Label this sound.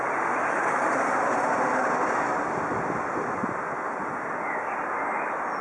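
ambient noise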